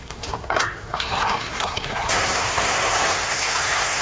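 A few knocks of goat trotter pieces against a metal pot. Then, about two seconds in, water starts pouring onto the pieces in a steady, splashing stream.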